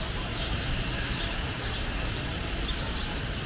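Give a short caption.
City street ambience: a steady low traffic rumble with people talking, and short high chirps repeating throughout.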